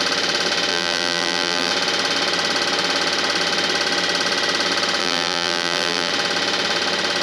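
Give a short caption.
Film projector running: a steady mechanical hum with several held tones and an even mechanism noise that does not change across the picture cuts.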